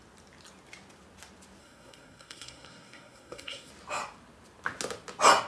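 Pit bull puppy with kennel cough giving a few short, harsh hacking coughs in the second half, the loudest near the end.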